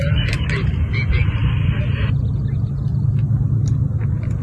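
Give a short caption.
Wind buffeting the microphone with a steady low rumble.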